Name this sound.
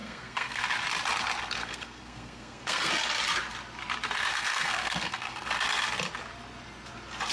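ice cubes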